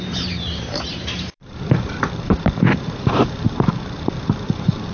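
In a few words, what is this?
monkey drinking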